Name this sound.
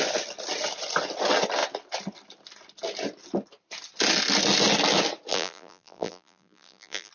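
fabric rustling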